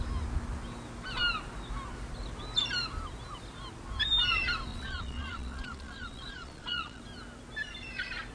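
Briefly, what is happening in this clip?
A flock of birds calling: many short, repeated calls overlapping one another.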